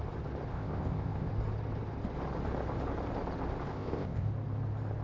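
Vehicle engine idling with a steady low hum. A broad rushing noise swells over it in the middle and eases off about four seconds in.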